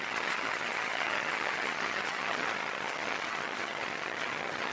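Arena crowd applauding, a steady even clapping.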